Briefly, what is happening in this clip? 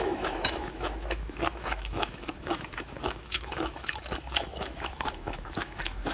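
Close-miked biting and chewing of whole shell-on prawns, with continual wet crunching and crackling of shell and flesh.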